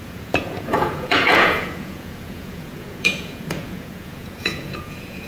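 Metal cake server clinking and scraping against a ceramic plate as a cake slice is set down. A quick run of clinks comes about a half to one and a half seconds in, the loudest with a short ring, followed by four lighter clinks spread over the rest.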